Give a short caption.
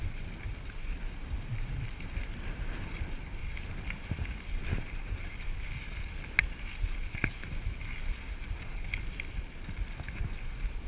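Mountain bike rolling along a dirt singletrack: wind buffeting the microphone and the tyres rolling steadily on dirt, with scattered clicks and rattles from the bike as it rides over the rough ground.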